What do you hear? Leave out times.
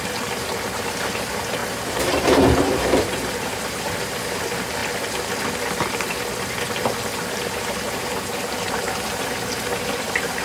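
Seasoned chicken thighs bubbling steadily in their own juices in a packed pot on medium-high heat. The pot is crowded on purpose so the meat stews and boils rather than fries.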